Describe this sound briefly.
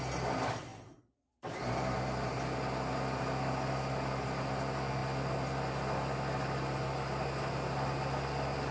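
A Rommelsbacher electric food chopper's motor runs steadily as it grinds biscuits into powder.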